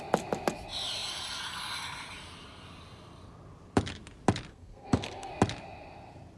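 A quick run of about six sharp clicks, then a faint hum, then four more sharp clicks about half a second apart.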